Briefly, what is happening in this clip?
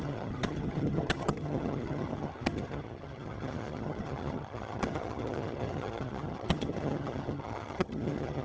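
Kerala temple-festival fireworks (vedikettu) going off in a long, dense series.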